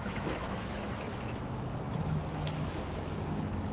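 Steady rain falling, with scattered drips close by. A faint low hum comes in about halfway through.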